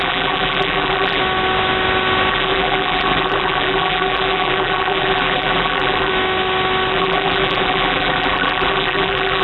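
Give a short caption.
Steady electrical hum of several even, unchanging pitches over a constant hiss, recorded by a small onboard camera on an RC aircraft.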